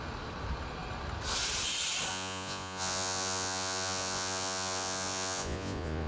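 A hiss: a short, bright burst about one and a half seconds in, then a steady, loud hiss from about three seconds that cuts off suddenly near the end.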